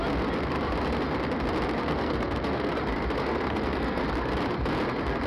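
Wind buffeting the camera's microphone: a loud, steady rumble and rush with no distinct firework bangs.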